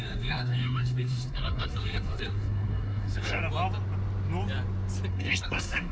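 Opel Corsa OPC's 1.6 turbo four-cylinder engine heard from inside the cabin while driving, a steady low drone whose pitch drops once about two seconds in and then holds steady.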